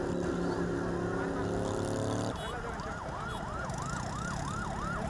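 A loud, low, steady drone of several tones, which stops abruptly about two seconds in. An emergency vehicle siren then wails in a fast yelp, its pitch sweeping up and down about twice a second.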